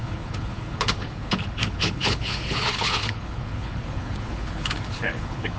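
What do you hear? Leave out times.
Cordless drill/driver backing out the bolts that hold a power-window regulator to the door glass.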